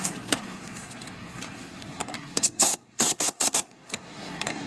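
Cordless impact driver run in several short bursts, tightening the bolts that hold a rubber snow deflector to a steel plow moldboard. The bursts come in from about one and a half seconds in, after a low steady hum and a few small clicks.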